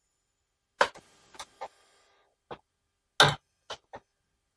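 About seven short metallic clicks and clinks at uneven intervals, starting about a second in, as a flat stamped steel wrench is fitted onto and turned on a nylon-insert lock nut. The loudest click comes a little past the middle.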